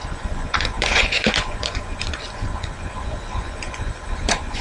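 Small clicks and taps of cheap metal fashion rings and their packaging being handled as the last ring of the set is taken off; a cluster of clicks a little over half a second in, the sharpest about one and a half seconds in, and a couple more near the end.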